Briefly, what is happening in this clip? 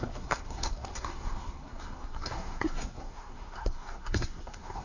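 A Samoyed eating wet canned food from a ceramic bowl close to the microphone: wet chewing and lip-smacking with quick, irregular clicks, and a few louder knocks against the bowl.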